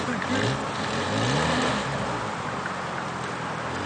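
Lada Niva engine revving up and down again and again under heavy load as the 4x4 struggles to climb a steep dirt mound.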